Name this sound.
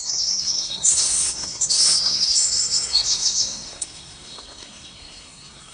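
bird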